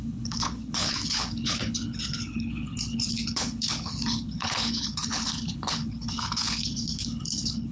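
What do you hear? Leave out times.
Hands working at a paper planner.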